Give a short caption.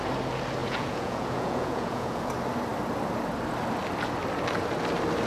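Smart fortwo's small three-cylinder engine running at low revs as the car drives tight circles on full steering lock over gravel, its tyres crunching and crackling on the loose stones.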